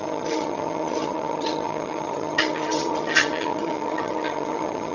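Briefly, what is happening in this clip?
Steel flat bars clinking and knocking as they are laid and shifted by hand in a window-grille frame, a dozen or so short sharp strikes scattered over a steady electrical hum.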